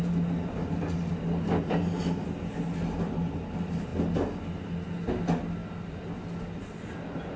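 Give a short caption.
Kintetsu 22000-series electric train running, heard from inside a motor car. Early on, the traction motor whine falls in pitch and stops as the train slows.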